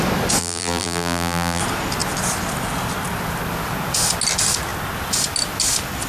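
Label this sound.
spray paint can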